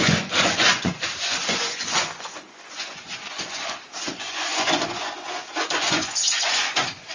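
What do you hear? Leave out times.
Rigid Finnfoam insulation board scraping and rubbing as it is carved and fitted.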